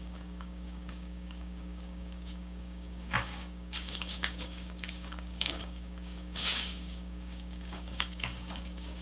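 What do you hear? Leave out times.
Sheet of paper being handled and creased while an origami paper airplane is folded by hand: faint, scattered crinkles and rustles at irregular intervals. A low steady hum runs underneath.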